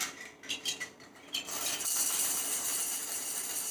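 Plastic baby rattle shaken: a few separate clicking shakes, then a steady rattling from about halfway in.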